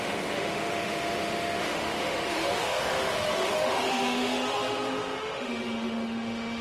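Two big-block V8 drag cars running loud at high revs, held steady at the line. Around halfway through they launch and pull away down the strip, their engine pitch shifting as they go.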